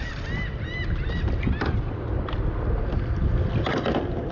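Steady low wind and water noise on the microphone aboard a kayak, with a few sharp clicks and knocks as a sheepshead is handled in a rubber-mesh landing net. The loudest moment is a short cluster of knocks about four seconds in. A run of short high chirps, like a bird calling, comes in the first second.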